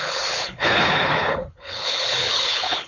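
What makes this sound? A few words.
breathing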